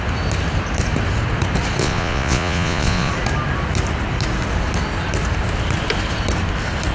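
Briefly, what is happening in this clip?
A football being juggled.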